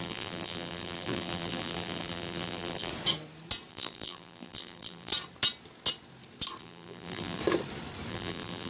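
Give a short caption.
Chicken pieces sizzling as they fry in a pan, a steady hiss.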